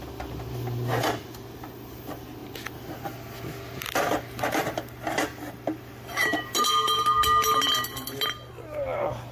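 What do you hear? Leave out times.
Aluminium exhaust tubing knocking and clanking against a steel angle-iron jig and welding table as it is set in place by hand.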